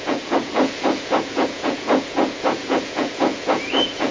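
Steam locomotive puffing steadily as it pulls away, about four chuffs a second over a steady hiss, with two short rising squeaks near the end.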